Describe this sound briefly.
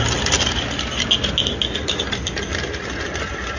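Bassett-Lowke Enterprise live-steam model locomotive running round a small track, a light mechanical rattle with quick clicks of wheels on rail.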